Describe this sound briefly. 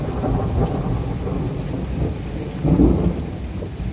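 Thunder rolling in heavy rain.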